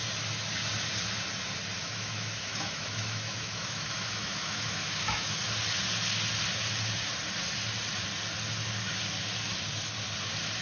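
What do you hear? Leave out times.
Spaghetti, mushrooms and cherry tomatoes sizzling in hot olive oil in a wok while a wooden spatula stirs and tosses them, over a steady low hum.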